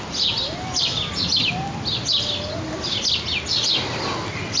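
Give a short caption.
A chorus of small birds chirping constantly in quick, short, high notes.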